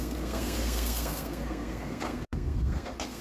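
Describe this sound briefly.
Dry split lentils (masoor, moong, toor, chana and urad dal) being stirred and swept by hand across a plate, a continuous dry rustling and scraping of the grains.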